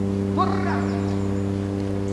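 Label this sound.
hum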